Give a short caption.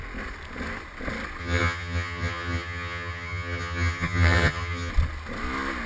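KTM 200 XC two-stroke dirt bike engine revving up and down as it is ridden hard, the pitch rising and falling constantly.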